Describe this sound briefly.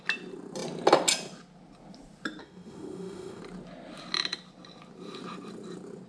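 A kitchen knife cutting through a raw perch fillet on a ceramic plate to cut out the line of bones: quiet scraping strokes, with a sharp click now and then as the blade meets the plate.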